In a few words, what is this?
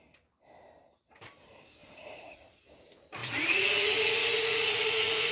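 vacuum cleaner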